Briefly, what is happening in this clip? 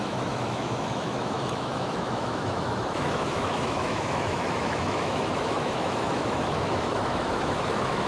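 Shallow rocky creek rushing over stones and small cascades close by, a steady, fairly loud rush of water. Its tone shifts abruptly a few times as the footage cuts between spots along the stream.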